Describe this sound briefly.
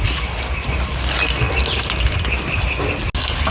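Hands squeezing and rinsing shredded green papaya in a steel bowl of water: light dripping and splashing. A faint steady high tone runs underneath.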